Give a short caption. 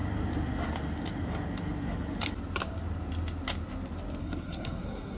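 Small knife sawing through a miniature brownie's crisp baked crust, with a few sharp clicks and crackles as the blade cuts.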